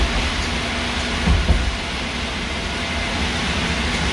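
AirTrain JFK car running along its elevated guideway, heard from inside the car: a steady low rumble with a steady hum, and two louder knocks about one and a half seconds in.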